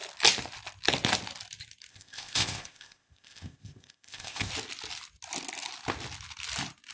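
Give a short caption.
Thin clear plastic wrapping crinkling and rustling in irregular bursts as it is pulled off a laptop.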